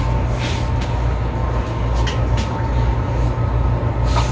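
Steady low background hum or rumble, with a few faint light clicks and rustles.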